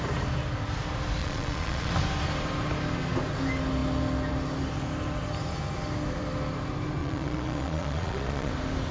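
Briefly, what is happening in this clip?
Hydraulic excavator diesel engines running steadily under digging load, led by the nearer Cat 335 as it digs, lifts and swings, the engine note swelling and easing with the hydraulic work.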